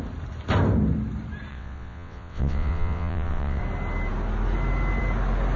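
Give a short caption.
Diesel engines of heavy earthmoving machinery running steadily.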